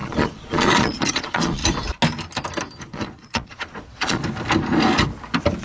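Metal mounting bracket, bolts and T-slot nuts being slid into a pickup truck's bed-rail track and fiddled by hand: irregular clicks, scrapes and rattles, with a few louder scraping bursts spread through.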